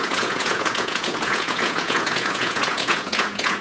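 Small audience applauding, dense clapping of many hands at once.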